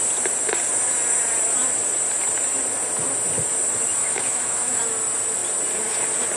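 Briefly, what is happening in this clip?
Loud, steady, high-pitched cicada chorus with flies buzzing, over scattered short rustles and crunches of a giraffe stripping and chewing acacia leaves close by.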